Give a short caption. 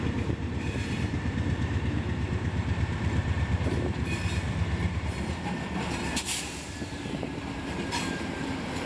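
GE C44-9W diesel-electric locomotive running.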